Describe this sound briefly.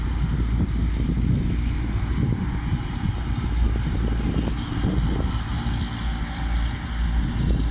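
Vehicle engine running steadily with a deep rumble.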